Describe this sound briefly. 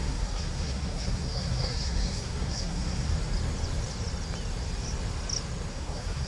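Insects chirping steadily in a high, shimmering band, over a constant low rumble.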